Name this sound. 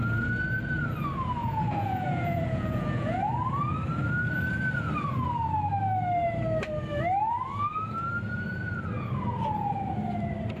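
siren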